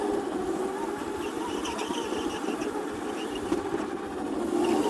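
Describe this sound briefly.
Electric drift kart's brushless motor whining at speed, its pitch rising and falling as the throttle comes on and off through the drifts.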